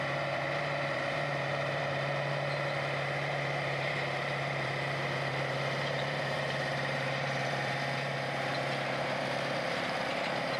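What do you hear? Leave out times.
International Harvester 4786 tractor's IH DV-800 V8 diesel engine running steadily under load while pulling a tillage implement through the field.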